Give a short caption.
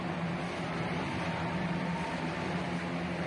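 Motorcycle engines running inside a steel mesh globe of death. The riders circle continuously, making a loud, steady drone.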